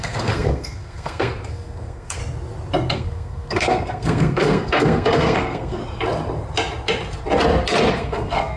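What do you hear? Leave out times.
Irregular scraping, clicking and knocking of steel parts as a new leaf-spring shackle and the spring are worked into line on a pickup truck's frame.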